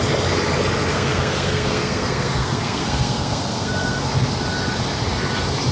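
Wirtgen cold milling machine running as it mills asphalt, a steady low rumble. From about three and a half seconds in, a reversing alarm beeps about once every three-quarters of a second.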